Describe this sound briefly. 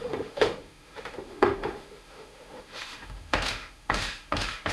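A hard plastic food puzzle knocked, tipped and slid about on a wooden floor by a cat pawing at it to get the snacks out.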